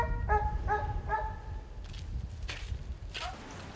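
An animal giving four short, pitched calls in quick succession, about half a second apart, over a low background rumble; a few brief softer noises follow in the second half.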